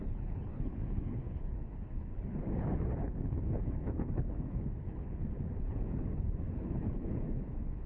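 Airflow buffeting an action camera's microphone during a tandem paraglider flight: loud, steady wind noise, with a few short clicks or rustles about three to four seconds in.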